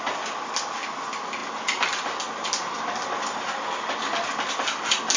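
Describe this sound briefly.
A flat paintbrush dabbing and scrubbing acrylic paint onto a board on an easel: a run of irregular soft taps and scratches of the bristles.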